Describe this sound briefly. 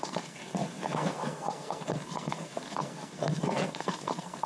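Hoofbeats of a ridden horse on a dirt forest track, heard from the saddle.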